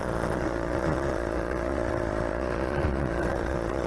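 DuroMax 208cc single-cylinder engine on a homemade four-wheeler running at high, steady speed under load while the quad is ridden.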